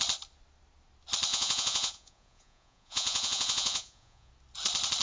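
D-Boys M4 airsoft electric gun firing on full auto in short bursts for a rate-of-fire test: a rapid mechanical rattle of shots, one burst ending just after the start, two full bursts, and a fourth starting near the end, each under a second long.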